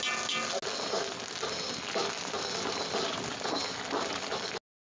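Food sizzling in oil in a wok. In the first second come a few sharp metallic clicks and a short ringing tone. The sound cuts off suddenly near the end.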